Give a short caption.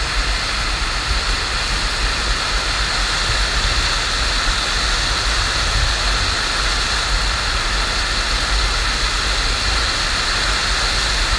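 Steady rush of the FlowRider surf simulator's pumped sheet of water pouring up and over its wave surface.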